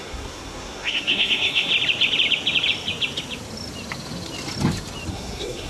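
A rapid pulsed trill from a wild bird or insect lasts about two and a half seconds, at roughly ten pulses a second. It is followed by faint short chirps and a single knock near the end.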